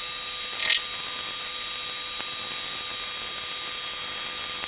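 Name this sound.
microphone hiss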